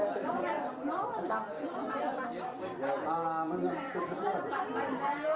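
Several people talking at once, an overlapping murmur of conversation with no other distinct sound.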